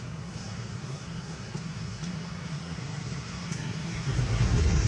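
Low, steady rumble of a motor vehicle engine, growing louder about four seconds in.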